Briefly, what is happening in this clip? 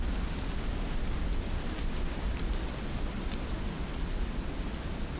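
Heavy rain falling steadily.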